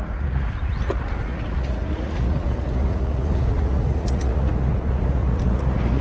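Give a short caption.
Wind buffeting the camera microphone, with tyres rolling over a dirt trail, as a Specialized Levo e-mountain bike sets off downhill.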